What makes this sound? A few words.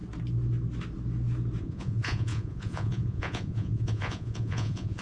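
laptop handling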